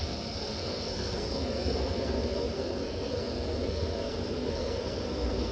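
Steady rushing noise of a gas stove burner heating a pot of simmering Thums Up cola.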